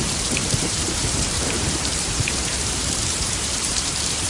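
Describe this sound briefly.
Steady rain hissing.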